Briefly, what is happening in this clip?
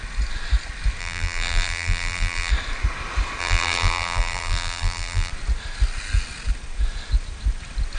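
Wind buffeting an action camera's microphone on a moving bicycle.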